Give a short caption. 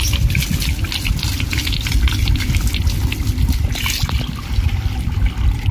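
A stream of water splashing and pattering onto a German Shepherd's wet coat and the brick paving beneath it, continuous and uneven.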